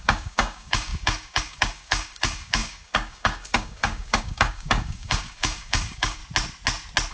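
Steady hammering on a wooden plank: a long run of sharp, evenly spaced blows, about three to four a second.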